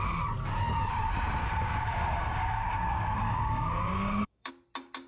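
Nissan 240SX (S13) heard from inside the cabin on track, engine running hard with tyres skidding and the revs rising near the end. It cuts off abruptly about four and a half seconds in, followed by a quick run of about five sharp pitched hits.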